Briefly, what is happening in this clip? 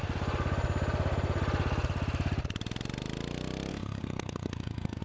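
John Deere 112 lawn tractor's single-cylinder engine running at a steady fast speed.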